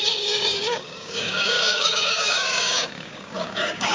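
Wild boar squealing in a herd: long, high, wavering squeals that break off about a second in and again after three seconds, with short squeals near the end.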